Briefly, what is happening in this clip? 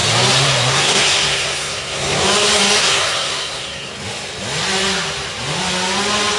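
Chainsaw engine revving up and down again and again.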